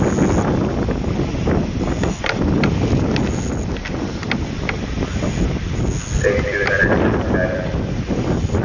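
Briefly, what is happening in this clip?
Wind buffeting the microphone as a steady low rumble.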